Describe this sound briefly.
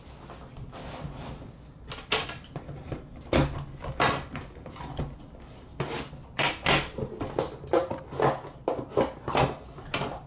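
Irregular clicks, taps and scrapes of Upper Deck The Cup hockey card packaging being handled and opened: the box slid out of its outer sleeve.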